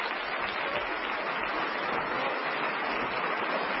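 Studio audience applauding steadily, heard on a 1960s radio broadcast recording with no high end.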